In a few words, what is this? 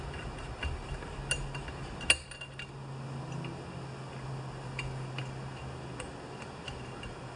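metal parts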